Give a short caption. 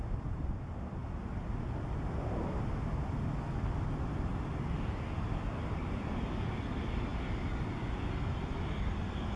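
Light business jet, an Embraer Phenom 100, touching down and rolling out with its twin turbofans running at low thrust, a steady jet hiss and rumble.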